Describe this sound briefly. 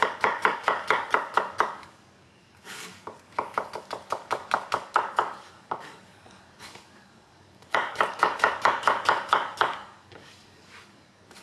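Chef's knife chopping zucchini and burdock root on a wooden cutting board.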